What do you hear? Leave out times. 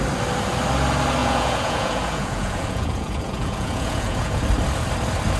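2007 BMW X3 3.0si's straight-six engine idling steadily after a fix meant to make it idle better.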